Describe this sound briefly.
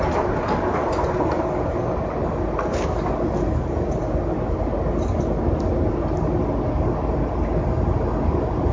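Steady low rumble of a moving vehicle heard from inside its cabin, with a few light clicks.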